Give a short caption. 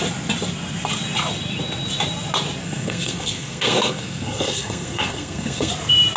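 Metal ladle scraping and knocking against a large iron kadhai as egg noodles are stir-fried.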